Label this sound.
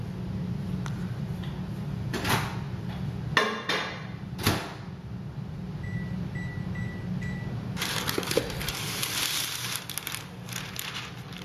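microwave oven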